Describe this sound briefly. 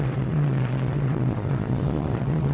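Sport motorcycle engine running under way, heard from onboard with wind rush over the microphone.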